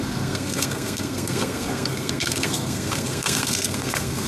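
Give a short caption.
Supermarket background: a steady low hum with scattered sharp clicks and taps.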